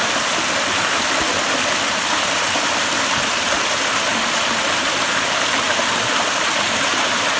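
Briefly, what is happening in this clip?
Small creek cascade, water splashing steadily down stepped rock ledges.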